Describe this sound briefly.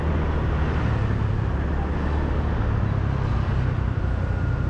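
Motorbike engine running steadily from the rider's seat, with wind and street traffic around it.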